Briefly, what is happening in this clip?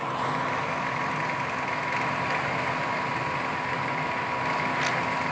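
A drum-mix hot bitumen plant running, with its dust-extraction exhaust fan working beside the mixing drum. It makes a steady, unchanging machine drone with a constant hum.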